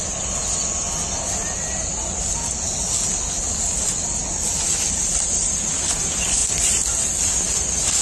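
Steady high-pitched chirring of insects in the grass, with a low rumble underneath and a few faint clicks.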